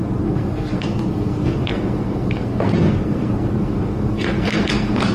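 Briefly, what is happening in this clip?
Paper and card being handled: short crinkles and soft taps as a greeting card is pulled from its envelope.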